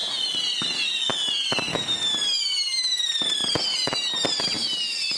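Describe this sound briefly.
Fireworks going off: many high whistles overlapping, each falling in pitch, over frequent sharp bangs.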